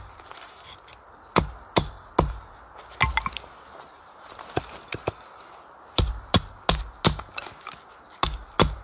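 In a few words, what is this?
hatchet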